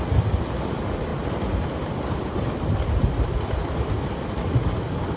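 A steady, dense splashing of a mass of fish thrashing at the surface inside a net as it is hauled in, with irregular low thumps.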